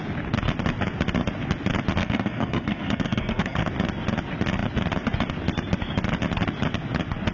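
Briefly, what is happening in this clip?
Aerial fireworks display.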